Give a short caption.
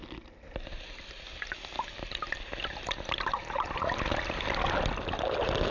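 Waterfall water churning and bubbling around a camera held in the plunge pool.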